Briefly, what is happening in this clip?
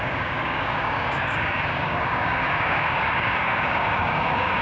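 Airbus A319 jet engines running at taxi power as the airliner turns on the runway.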